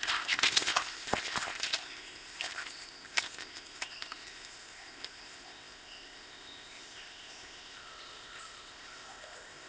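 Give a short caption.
White-tailed deer fawn falling into a garden fountain pool.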